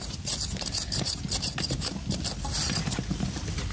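A narrow metal digging blade scraping and chopping into dry sandy soil, a quick irregular run of scrapes and knocks while a cricket burrow is dug out, over a steady low rumble.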